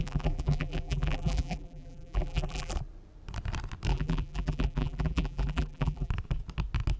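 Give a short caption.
Long fingernails rapidly tapping and scratching across the surface of dark chocolate bars, right at the microphone. The strokes come in quick flurries broken by a few brief pauses.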